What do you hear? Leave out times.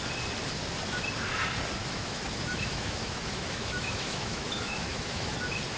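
Waterfall rushing steadily, with small birds calling over it.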